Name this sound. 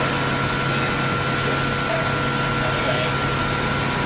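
machinery hum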